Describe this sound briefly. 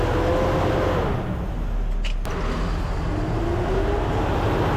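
Mack side-loader garbage truck running with a steady low rumble.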